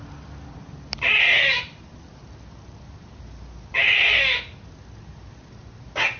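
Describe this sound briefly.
Young gray squirrel barking.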